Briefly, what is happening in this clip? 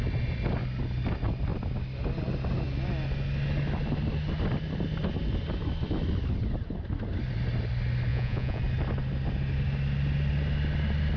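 Motorcycle engine running under way, its pitch rising as it pulls through a gear.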